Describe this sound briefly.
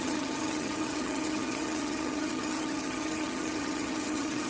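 A 50-ton hydraulic press's power unit hums steadily.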